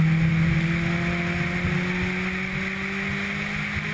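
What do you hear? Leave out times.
Car engine accelerating hard and easing off by turns, its pitch rising and falling as it is driven through a cone course.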